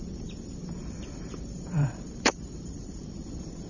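Steady high-pitched insect chorus, cricket-like, with one sharp click about two and a half seconds in.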